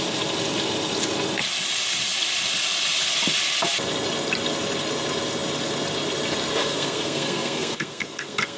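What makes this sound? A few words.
frying food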